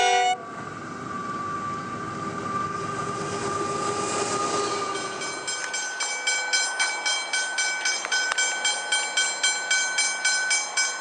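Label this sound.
crossing bell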